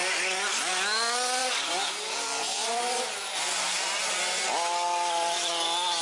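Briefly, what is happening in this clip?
Several 1/5-scale remote-control 4WD trucks racing, their small petrol two-stroke engines overlapping. Each keeps revving up and dropping back as the trucks accelerate and brake around the track.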